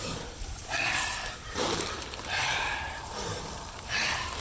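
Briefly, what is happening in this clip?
People in an ice bath breathing loudly and deliberately.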